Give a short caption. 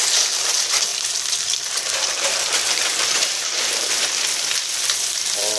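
Oil sizzling and crackling steadily in a frying pan as a bag of pre-cut vegetables (bean sprouts, cabbage, carrot) is tipped onto browning chicken tail pieces and stirred with a slotted turner.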